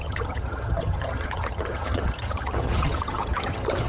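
Wind buffeting the microphone, a steady low rumble, over small waves lapping at a rocky shoreline, with a few light clicks.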